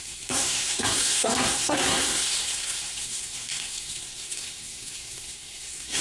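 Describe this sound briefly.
Egg sizzling as it fries in an aluminium kadai, stirred with a spatula that scrapes and knocks against the pan.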